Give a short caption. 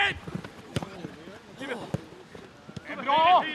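Football players shouting to each other during a small-sided training game, two loud calls.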